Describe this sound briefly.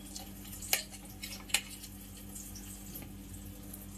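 A metal utensil clinking and scraping against a stainless steel plate as toast is cut into pieces: scattered single clinks.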